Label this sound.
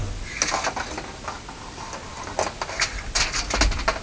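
tape measure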